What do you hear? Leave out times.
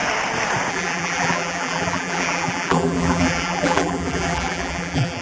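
Sharp, echoing knocks of a squash ball struck and hitting the court walls.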